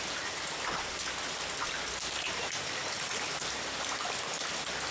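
Steady hiss of light rain, with scattered water drops ticking irregularly on nearby surfaces.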